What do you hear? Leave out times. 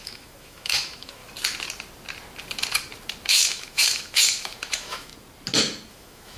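Steel pieces of a socket set being handled.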